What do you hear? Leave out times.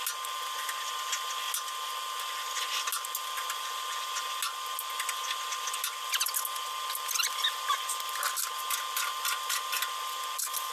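Irregular sharp clicks and light metallic taps of hand work on the aluminium RV-10 horizontal stabilizer spar and its clecos, over a steady background hum.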